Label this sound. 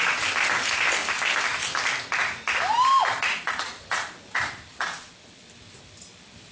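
applause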